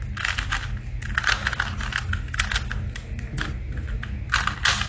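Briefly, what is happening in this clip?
Plastic layers of a 3x3 Rubik's cube clicking as they are turned by hand, in quick runs of several clacks with short pauses between: a sequence of turns carried out as a solving algorithm to place the last-layer corners.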